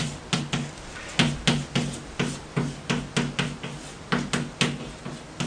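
Chalk writing Japanese characters on a blackboard, stroke by stroke: a quick run of sharp taps and short strokes against the board, about three or four a second.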